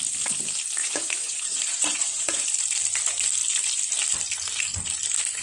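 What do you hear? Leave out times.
Sliced onions and green chillies sizzling in hot oil with a mustard seed, cumin, garlic and curry leaf tempering, a steady hiss broken by scattered crackles and pops.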